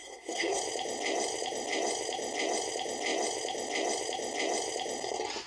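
Wet slurping and swallowing of milk drunk from a mug, going on without a break and pulsing evenly about three to four times a second, then stopping just before a satisfied "mmm".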